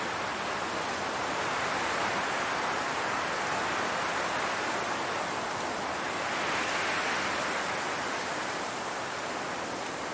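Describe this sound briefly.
Wind blowing through a field of tall grass: a steady rushing hiss that swells and eases in slow gusts several times.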